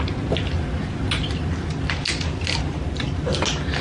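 Close-miked eating of boiled tiger shrimp: scattered sharp clicks and crackles of biting, chewing and peeling the shells.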